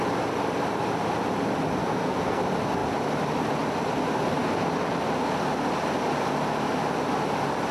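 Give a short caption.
Airboat engine and rear air propeller running loud and steady at speed.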